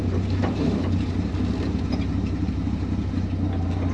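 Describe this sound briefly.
1929 Ford Model A hot rod shop truck's engine running steadily at low speed while the truck is maneuvered into place, swelling briefly a few times with small throttle blips.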